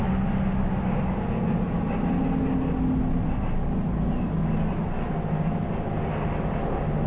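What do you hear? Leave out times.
City bus driving, heard from the driver's cab: a steady engine rumble with road and tyre noise, the engine note shifting in pitch now and then.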